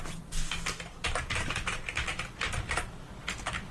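Typing on a computer keyboard: a quick, irregular run of key clicks as a short word is typed.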